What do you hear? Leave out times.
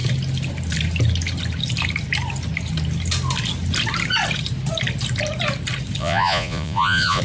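Water splashing and sloshing in a plastic basin as hands swish and rinse lettuce leaves in a sink, with drips as the leaves are lifted out.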